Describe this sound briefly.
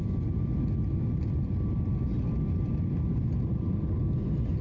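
Steady cabin noise inside a Boeing 777-300ER on its descent toward landing: an even, loud rush of airflow and engine noise with two faint steady whines running through it.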